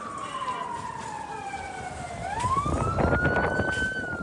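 Police car siren wailing. It slides slowly down in pitch, then sweeps back up about two and a half seconds in and holds high. Gusty wind buffets the microphone over the second half.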